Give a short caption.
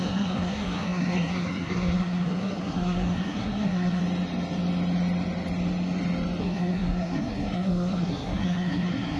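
Kubota DC70 Plus rice combine harvester's diesel engine running steadily under harvesting load, an even low drone with no change in speed.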